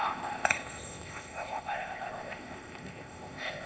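A thrown metal playing piece lands with one sharp clink that rings on briefly, with men's voices around it.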